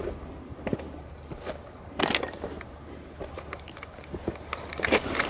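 Footsteps crunching on railroad track ballast, irregular gravel crunches and clicks with two heavier steps, about two seconds in and near the end.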